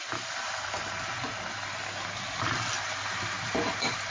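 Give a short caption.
Marinated minced meat (keema) sizzling steadily in hot cooking oil in a frying pan, with a wooden spatula stirring it and knocking against the pan a few times.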